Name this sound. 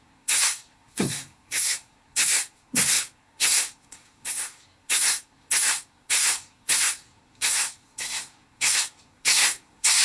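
spray can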